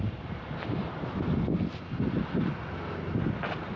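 Wind buffeting a body-worn camera microphone, with footsteps on asphalt about once a second.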